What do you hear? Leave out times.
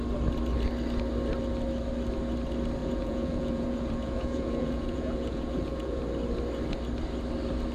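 A steady engine hum with a low rumble.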